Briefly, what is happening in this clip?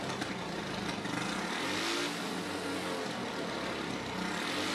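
Predator 212 single-cylinder four-stroke engine fitted with a Mikuni carburetor and running on ethanol.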